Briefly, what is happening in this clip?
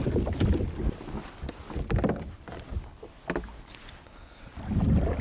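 A kayak being paddled: the double-bladed paddle's strokes swishing and splashing through the water, with several sharp knocks against the kayak.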